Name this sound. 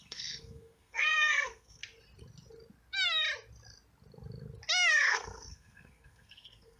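cat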